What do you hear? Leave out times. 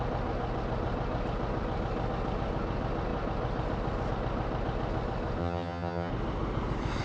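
Engine idling steadily.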